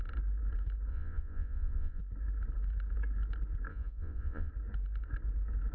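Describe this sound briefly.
Mountain bike climbing a gravel track, heard through the riding camera's microphone: a loud, steady low rumble of wind and vibration, with small clicks of the tyres on gravel.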